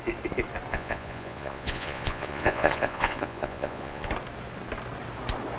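A man's chuckle right at the start, then irregular small clicks, knocks and clinks of jewellery and a small ornate box being handled in a treasure chest, over a steady low hum.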